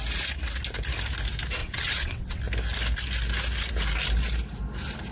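Paper towel and food paper crinkling and rustling in quick, irregular bursts while corn on the cob and chicken are handled and eaten, over a low steady rumble.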